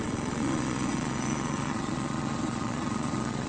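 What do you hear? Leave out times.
The Kohler 14 horsepower single-cylinder engine of a Cub Cadet 149 hydrostatic garden tractor running steadily while the tractor is driven.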